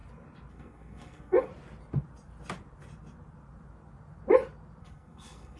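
A sleeping, dreaming dog giving two short barks in its sleep, about one and a half seconds in and again near the end, the second louder. There is a faint knock between them.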